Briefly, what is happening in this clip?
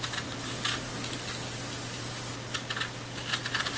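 Victorinox RangerWood 55 pocket-knife blade paring the skin off an apple: faint, irregular crisp clicks and cuts.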